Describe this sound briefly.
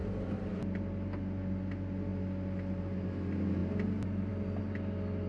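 Diesel engine of a Liebherr 914 excavator running steadily, heard from inside its cab, with the hydraulics working the block clamp.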